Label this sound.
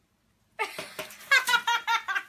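laughter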